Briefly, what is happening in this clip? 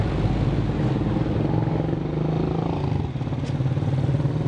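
Engine of the vehicle carrying the camera running steadily as it rides along a street, with road and traffic noise over it.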